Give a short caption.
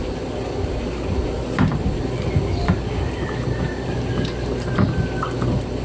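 Spatula pressing and folding soft fresh butter on a wooden board, a wet squishing as the leftover milk is worked out, with a few sharp knocks of the spatula.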